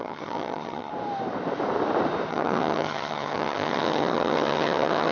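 Class 60 diesel-electric locomotive, with its eight-cylinder Mirrlees engine, approaching and passing at the head of a train of loaded tank wagons, growing louder as it comes level. Wind noise on the microphone.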